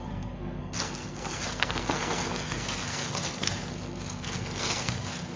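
Rustling and handling noise close to the microphone, starting about a second in, with scattered small clicks over a steady low hum.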